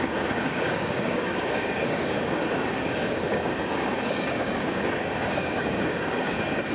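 Empty coal gondolas of a BNSF freight train rolling past at close range: steel wheels on the rails in a steady, even rumble.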